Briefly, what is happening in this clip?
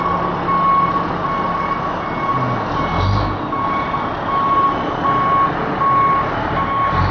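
Fire department aerial ladder truck reversing: its backup alarm beeps in a quick steady train over the rumble of its diesel engine, which swells now and then.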